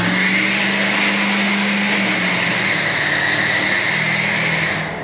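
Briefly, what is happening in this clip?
Diesel pickup truck accelerating through a tunnel.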